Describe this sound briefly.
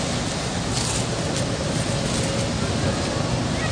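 Steady wind noise on the microphone, with a few faint clicks and rustles.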